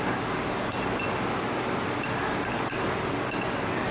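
Chopsticks clicking lightly against a plate again and again, fumbling to pick up slippery pieces of bamboo shoot, over a steady background hiss.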